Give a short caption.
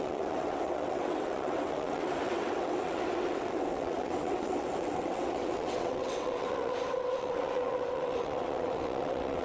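Metrowagonmash-built metro car running at speed without stopping, heard from inside the carriage: a steady loud rumble of wheels and running gear, with a few faint clicks over the rails.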